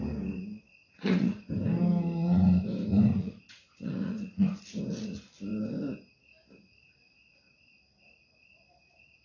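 Dogs growling in short repeated bursts while an adult dog and her puppy tussle. The growling stops about six seconds in, leaving only a steady chirping of crickets.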